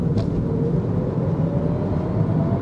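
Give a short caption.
Peugeot e-208 GT's electric drive motor whining under hard acceleration, its thin tone rising steadily in pitch as the car gains speed, over the steady rumble of tyres and road heard from inside the cabin.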